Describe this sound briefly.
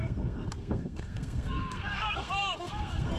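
People shouting during open play.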